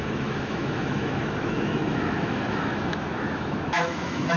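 Bus engine running with road noise as the bus turns slowly. Near the end a horn sounds: a brief blip, then a longer steady blast.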